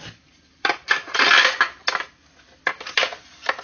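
Hard plastic parts (a cordless tool battery pack and its plastic wall mount) handled and set down on a wooden bench: a run of clicks and knocks, with a longer scraping rustle about one and a half seconds in.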